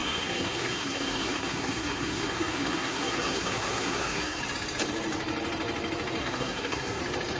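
Auto-rickshaw engine running as the three-wheeler drives, heard from inside its open passenger cab, with its hum edging up in pitch. A single sharp click sounds about five seconds in.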